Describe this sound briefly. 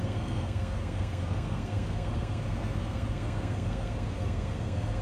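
A semi-truck APU's small diesel engine running steadily at a constant speed, heard close up in its open compartment: a steady low drone with a faint steady whine above it. It is on a test run after a repair attempt.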